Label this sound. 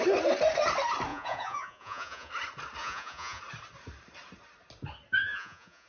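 laughter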